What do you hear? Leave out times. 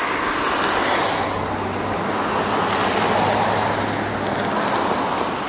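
A passing vehicle.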